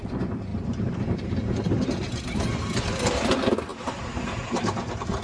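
Summer toboggan sled running fast down its trough track, with a steady low rumble and rattle. It grows loudest about two and a half to three and a half seconds in.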